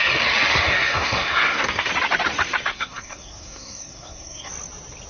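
Vultures squabbling on the ground: a harsh hissing at first, then a quick run of short sharp sounds, dying down to quiet in the second half.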